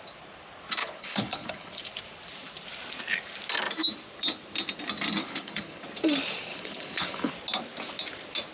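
Metal chain clinking and rattling in a string of irregular sharp clicks as it is hooked onto a camper trailer's swing-down spare wheel carrier.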